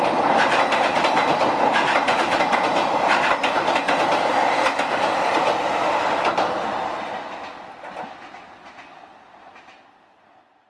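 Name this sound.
steam train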